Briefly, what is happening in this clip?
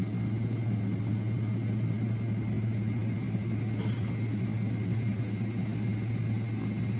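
Airport apron transfer coach running, a steady low engine hum with a faint high whine throughout, heard from inside the bus.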